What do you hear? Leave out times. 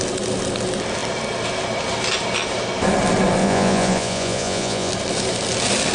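Beef sizzling on a grill over a steady fan hum.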